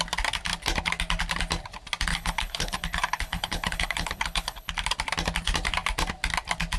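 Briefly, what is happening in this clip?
Continuous typing on a Boyi IK87 tenkeyless mechanical keyboard with stock Gateron Yellow linear switches, a steel plate with minimal dampening, and XDA-profile PBT keycaps.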